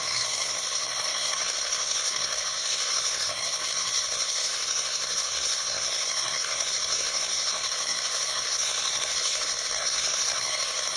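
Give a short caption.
Film projector running steadily: a constant mechanical whirr and clatter from its motor and film mechanism.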